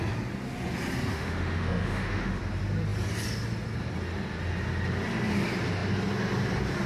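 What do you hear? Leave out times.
Diesel engine of a 1985 International Eagle dump truck running under way, a steady low drone heard from a car following close behind.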